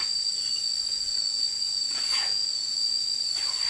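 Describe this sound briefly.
Insects droning steadily.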